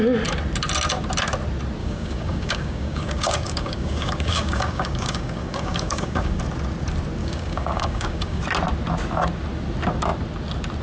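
Handling noise from a phone being picked up, turned and repositioned: irregular clicks, taps and rubbing right against its microphone.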